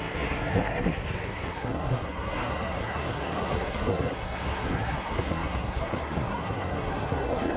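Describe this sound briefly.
Automatic car wash spraying water over the car, heard from a camera on the car: a steady rush of water spray over a low machinery hum.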